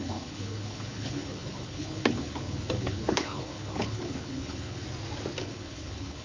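Sliced onions frying in hot ghee in a large aluminium pot: a soft steady sizzle under a low hum, with scattered light clicks and ticks.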